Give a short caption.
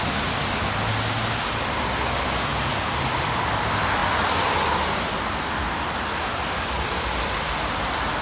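Road traffic passing: a steady hiss of tyres on the road, swelling and fading as vehicles go by.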